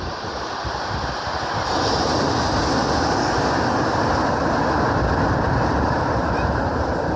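Sea surf breaking on a shingle beach: the noise swells about two seconds in as a large wave breaks and crashes onto the shore, then stays loud.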